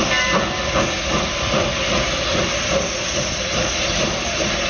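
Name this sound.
steam locomotive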